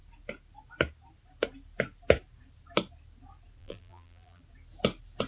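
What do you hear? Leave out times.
Stylus tip tapping on an iPad's glass screen while painting and picking a colour: a dozen or so faint, irregularly spaced taps.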